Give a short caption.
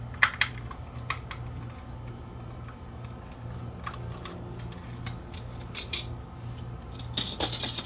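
Scattered small clicks and taps of a plastic smoke-alarm housing being handled and pried apart.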